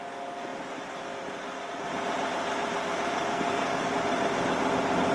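Diesel multiple unit's underfloor engines running steadily while standing at the platform, with a held whine, growing louder about one and a half seconds in. The sound cuts off abruptly near the end.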